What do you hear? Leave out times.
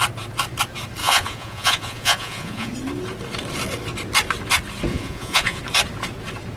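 Craft knife cutting and scraping through the old paper cone and dust cap of a Bose 301 Series II woofer.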